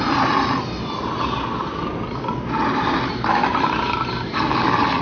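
Tiger growling: several rough growls, one after another.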